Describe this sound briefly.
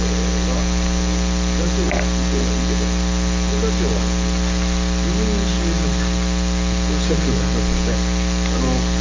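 Steady electrical mains hum with a buzz from a faulty recording setup.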